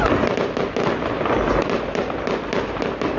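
Fireworks salute: a rapid, regular string of sharp bangs, about three a second, as shells burst overhead. A high steady whistle cuts off just before the bangs begin.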